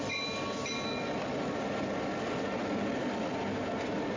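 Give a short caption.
A train rolling past with a steady rumble.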